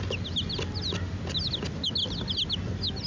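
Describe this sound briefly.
A brood of newly hatched chicks peeping.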